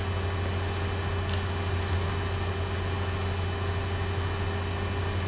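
Steady low electrical hum with faint hiss, unchanging throughout; no other distinct sound.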